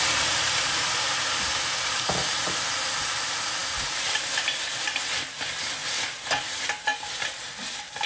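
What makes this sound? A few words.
frying pan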